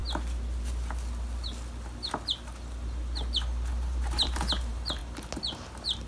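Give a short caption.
Week-old chicks peeping in short, scattered chirps.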